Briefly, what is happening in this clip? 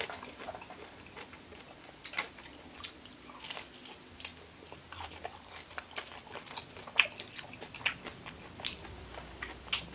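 Close-up chewing and crunching of crispy battered fried mushrooms with chili sambal, with many irregular sharp mouth clicks and crunches.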